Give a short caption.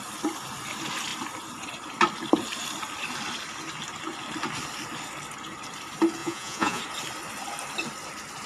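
A wooden spatula stirs chunks of beef in a metal pot, scraping and knocking against the pot at irregular moments, over a steady sizzling hiss from the cooking food.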